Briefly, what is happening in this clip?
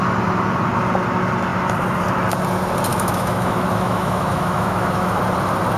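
Steady motor-vehicle noise: an engine's even low hum with road noise, holding level without revving.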